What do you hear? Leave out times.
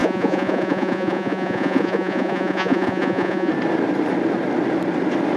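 Steady cabin noise of a Boeing 767-300 airliner in flight, engines and airflow heard from a rear seat, with a faint whine that drifts slightly in pitch.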